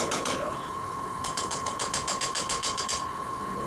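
A paintbrush rattled against the sides of a rinse-water cup, making rapid clicks: a short run of four at the start, then about a dozen quick clicks over a second and a half.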